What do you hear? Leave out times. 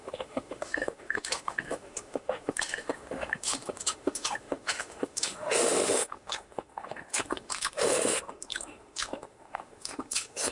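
Close-miked eating of black bean sauce noodles and soft braised eggs: steady wet chewing and mouth clicks, broken by a few louder slurps.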